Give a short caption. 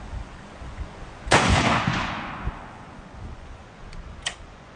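A single shot from a Mauser Model 1871 single-shot bolt-action rifle in 11 mm.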